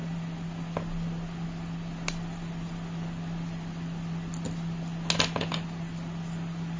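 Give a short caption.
Pieces of roasted brown clay snapped apart by hand: a handful of short, sharp, dry snaps at irregular intervals.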